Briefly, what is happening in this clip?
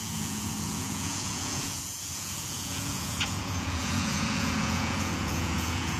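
Polyurethane foam spray rig running: a steady hiss of spray over the low drone of its pump machinery.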